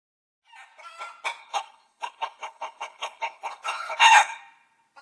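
Chicken clucking rapidly, about five short clucks a second, with a louder drawn-out squawk near the end.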